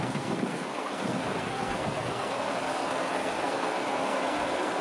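Hino Victor 500 concrete mixer truck's diesel engine running steadily, slowly getting a little louder.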